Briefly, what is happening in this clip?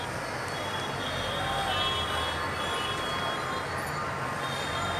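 Steady city road traffic noise, with high-pitched tones coming and going over it.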